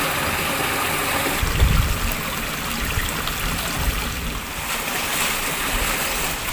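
Shallow rocky stream trickling in a steady hiss, with a few soft low bumps.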